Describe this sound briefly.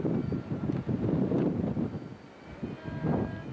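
Strong wind buffeting the camcorder's built-in microphone.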